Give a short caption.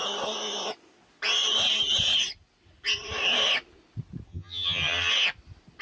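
Warthog squealing in distress while pinned by a lioness's bite, still alive: a few short cries.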